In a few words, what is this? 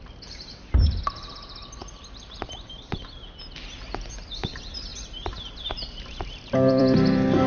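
rain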